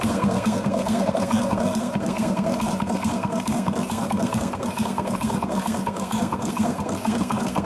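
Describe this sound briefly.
1937 Tate compound-compression two-stroke engine running with a fast, even mechanical beat.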